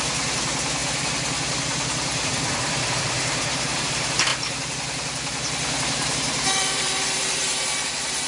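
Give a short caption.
Home-built bandsaw mill running with a steady low hum as its band blade rips a teak log lengthways.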